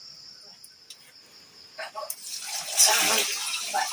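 Water poured from a metal mug into a steel bowl, starting with a few clinks about two seconds in and becoming a loud, steady splashing. Crickets chirr steadily under it.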